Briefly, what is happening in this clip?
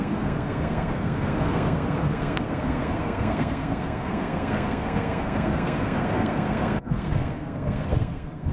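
Steady engine and tyre rumble of a minibus driving on a highway, heard from inside the cabin.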